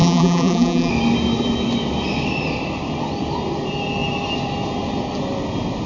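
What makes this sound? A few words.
vehicle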